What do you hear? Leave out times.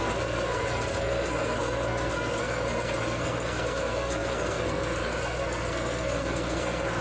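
Tractor engine running steadily with a small-square hay baler working behind it, a steady whine over the engine noise.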